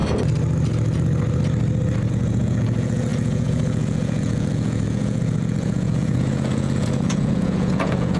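An engine running steadily at a constant pitch, a loud low drone with no revving.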